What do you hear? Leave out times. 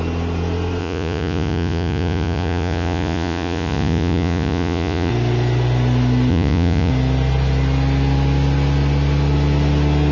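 Honda Activa 125 BS6 scooter's single-cylinder fuel-injected engine at full throttle on its stand, rear wheel spinning free up to about 100 km/h. The engine note rises quickly.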